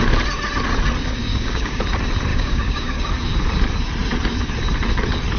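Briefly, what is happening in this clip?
Mountain bike riding over a rocky jeep trail: steady wind rumble on the action-camera microphone, with the bike's chain and tyres rattling and clicking over rock.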